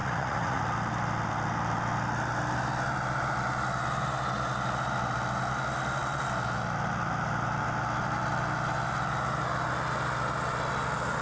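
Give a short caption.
Two diesel farm tractors, a Mahindra Arjun and a New Holland, running hard under heavy load as they pull against each other on a chain in a tug-of-war. The engine note rises and falls several times.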